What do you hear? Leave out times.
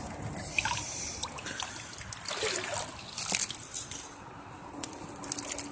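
Shallow pond water sloshing and trickling as a handful of rocks and dark sediment is scooped out and set down on the muddy bank, with a few small sharp knocks.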